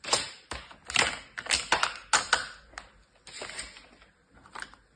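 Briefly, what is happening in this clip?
Plastic sand moulds and toys being handled in a plastic tub of kinetic sand: irregular clicks and knocks as they are lifted out, set down and tapped against the tub and each other, with a few longer scrapes.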